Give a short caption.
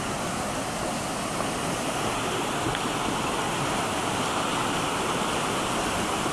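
Steady rush of a mountain stream pouring over rocks at a small waterfall about a metre high.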